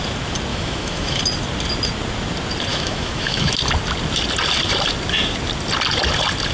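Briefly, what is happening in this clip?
Chest waders stepping through shallow, muddy stream water.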